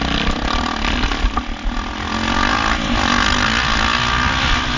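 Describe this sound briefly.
450cc four-stroke motocross bike ridden hard on a dirt track, the engine revving up and down between gears, with wind rush on the helmet-mounted microphone.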